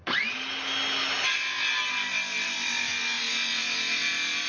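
Makita cordless circular saw starting up with a rising whine under half a second in, then running steadily as its blade cuts through a length of 2x1 treated timber.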